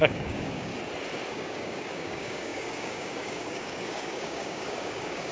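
Steady wash of surf breaking on a beach, with two short sharp sounds right at the start.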